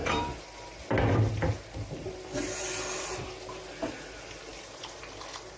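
Kitchen wall-cupboard door being handled and shut, with one loud bang about half a second in and a few softer knocks around it, then a brief hiss.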